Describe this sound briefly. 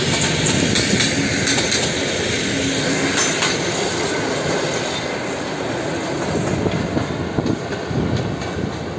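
SU4220 diesel locomotive passing with a train of passenger coaches: a low engine drone.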